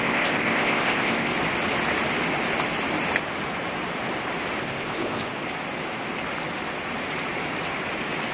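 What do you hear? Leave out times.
Steady rain falling on a plastic tub lid, a dense, even hiss of many small drop impacts.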